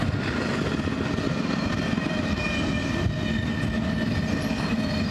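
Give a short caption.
Double-stack intermodal freight train's well cars rolling past at close range: steel wheels on the rails making a loud, steady rumble, with steady ringing tones over it.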